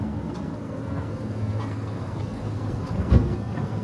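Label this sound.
ride car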